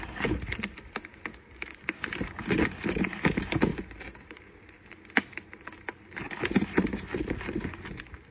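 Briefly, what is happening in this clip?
Plastic esky being shaken and rocked on a steel bench, with a drink can knocking and rolling about inside it in liquid nitrogen.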